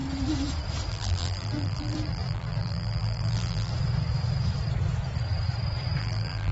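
Insect trilling in a steady high tone that breaks off a few times, over a constant low rumble.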